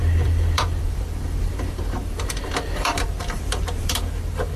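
A few scattered light clicks and taps of metal on metal, the two sharpest about half a second in and about halfway through, as a bolt is worked against a bracket on a Hayterette mower engine and won't line up.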